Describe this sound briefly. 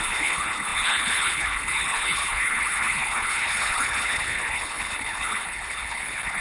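Steady rush of wind and road noise on a bicycle-mounted camera's microphone while riding in city traffic.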